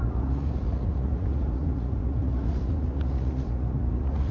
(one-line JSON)
{"title": "Kallosluis, Beveren, België - Kallosluis", "date": "2019-02-24 15:47:00", "description": "[Zoom H4n Pro] Ship passing through the lock at Kallo.", "latitude": "51.26", "longitude": "4.28", "altitude": "6", "timezone": "GMT+1"}